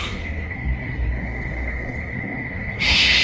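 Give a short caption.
A steady high-pitched insect trill carries on throughout.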